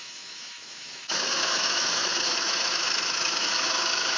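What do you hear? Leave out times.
Wood lathe spinning a small blank while a hand-held turning gouge cuts it.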